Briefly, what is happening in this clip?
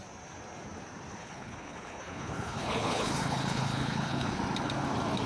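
A motorcycle engine running close by.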